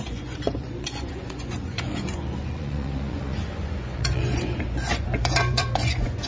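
A metal spatula stirring in a metal wok, scraping and clinking against the pan in irregular strokes.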